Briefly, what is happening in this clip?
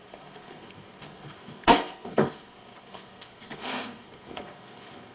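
Acrylic lid panels being set onto and shifted on the plastic rim of a glass aquarium: a few sharp clicks and knocks.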